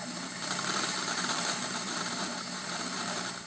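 Static hiss with a steady low buzz from an analog television's speaker, tuned to a weak UHF channel whose signal fades in and out. The noise dips briefly just before the end.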